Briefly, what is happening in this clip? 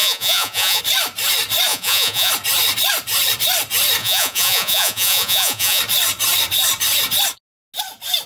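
Hand hacksaw cutting through a solid cast-iron block held in a bench vise.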